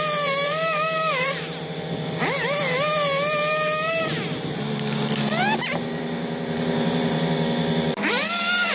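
Riding lawn tractor engine idling steadily. Over it come long high squeals that swoop up, hold with a slight wobble and then fall away: three drawn-out ones and a short rising one about five and a half seconds in.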